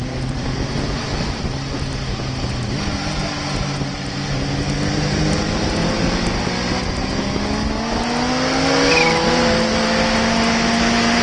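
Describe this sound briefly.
Kawasaki Ninja H2's supercharged inline-four engine pulling through the gears.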